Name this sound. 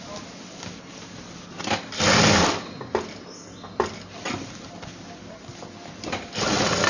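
sewing machine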